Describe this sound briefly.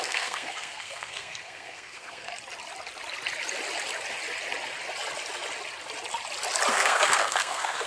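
Ocean waves breaking and washing in.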